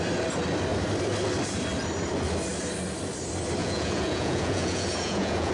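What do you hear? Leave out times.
Freight train's boxcars and covered hopper cars rolling past close by: a loud, steady rumble and clatter of steel wheels on the rails, with brief wheel squeals now and then.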